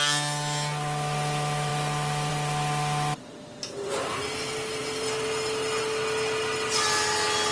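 Steady electric hum of woodworking machine motors. About three seconds in it drops out briefly, then a different, higher-pitched steady hum takes over.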